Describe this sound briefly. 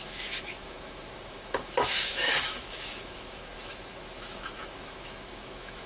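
A wooden board and plaster press mould, with a clay slab between them, being handled and flipped over: soft rubbing and sliding.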